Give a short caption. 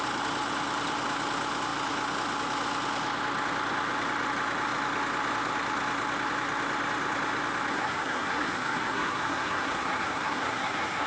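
Ford 4600 tractor's three-cylinder engine running steadily at a constant speed, driving a tubewell water pump, with the rush of water pouring from the pump's outlet pipe into a concrete tank.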